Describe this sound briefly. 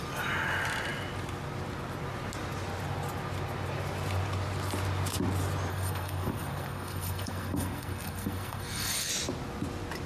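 Scattered metal clinks and taps of open-end wrenches against brass air-hose fittings as the fittings are handled and snugged onto the hose.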